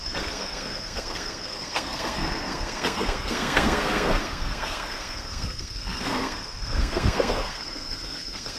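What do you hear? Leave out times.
A steady, high-pitched drone of insects, such as crickets or cicadas, runs throughout. Beneath it a soft rushing noise swells and fades, and a few light footsteps fall on leaf litter and sand.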